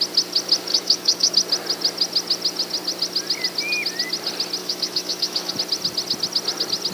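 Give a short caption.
Birdsong: a high, fast pulsed trill in several bouts.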